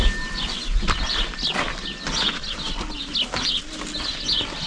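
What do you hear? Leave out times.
Small birds chirping over and over in short, high notes.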